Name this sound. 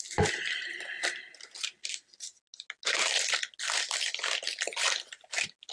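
plastic bag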